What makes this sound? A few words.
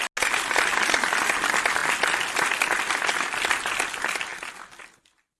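applause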